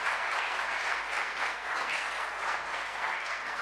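Audience applauding, a dense steady patter of many hands clapping that begins to ease off near the end.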